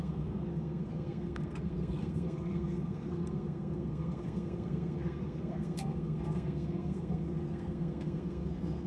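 Airbus A320 cabin noise while taxiing: the engines running at low power with a steady drone and a thin steady whine above it. Passengers' voices are faintly audible underneath.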